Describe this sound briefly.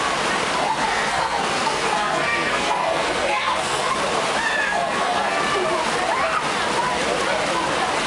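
Steady rush of churning pool water, with a babble of distant voices and shouts over it.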